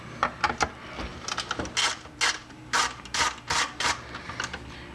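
Screwdriver backing screws out of a BMW K1100LT electric windscreen base: a string of short clicking, rasping strokes, about two a second in the middle.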